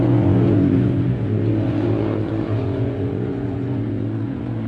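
An engine running with a steady hum, loudest about a second in and then slowly easing off.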